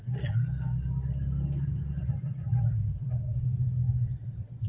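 Steady low rumble of a car driving, heard from inside the cabin, starting after a brief near-silent moment at the very beginning.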